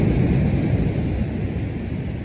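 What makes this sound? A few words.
ocean waves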